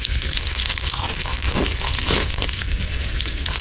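Crackling of a small fire: many sharp, irregular pops over a low steady hiss.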